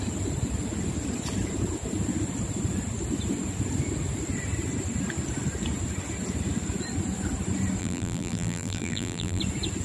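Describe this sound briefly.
Outdoor riverbank ambience: a steady low rumble with scattered faint bird chirps and a constant thin high whine.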